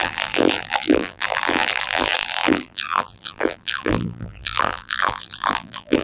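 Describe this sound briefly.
Crushed ice being bitten and chewed: a steady run of short, crisp crunches.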